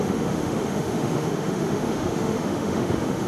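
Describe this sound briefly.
Pressurised camp stove burner, fed from a liquid-fuel bottle, burning under a griddle pan with a steady rushing noise.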